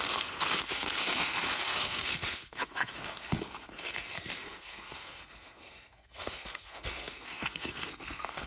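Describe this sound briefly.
Tissue paper rustling and crinkling as a leather handbag and its wrapping are handled, with a few sharp clicks and knocks.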